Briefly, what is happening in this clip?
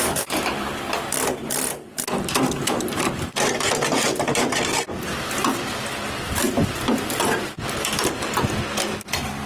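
Hand hammer striking a steel chisel driven into a rusted sheet-metal truck cab floor, a run of irregular sharp metal-on-metal blows. The floor pan is being knocked free of its floor brace.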